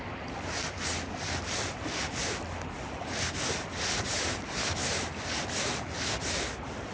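Fly line being stripped in by hand through the rod guides: a hissing rub repeated two to three times a second, starting about half a second in, over a steady low rumble.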